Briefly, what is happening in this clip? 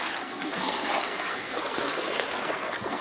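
Floodwater sloshing and splashing around someone moving through it: a steady wash of water noise with scattered small splashes.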